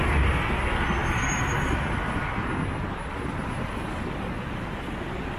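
Road traffic noise on a city street: the rush of a passing vehicle, fading slowly as it moves away.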